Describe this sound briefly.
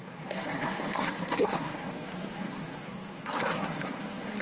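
Hooked fish splashing and thrashing at the water's surface beside the boat as it is brought in and landed by hand, in two bouts of splashing.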